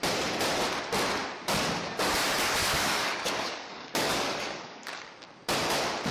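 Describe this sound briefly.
Firecrackers going off.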